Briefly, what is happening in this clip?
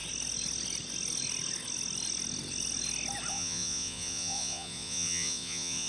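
Frogs croaking in short, repeated calls over a steady, high-pitched pulsing chorus.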